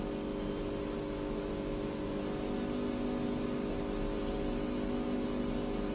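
Steady electrical background hum with several held tones, unchanging throughout.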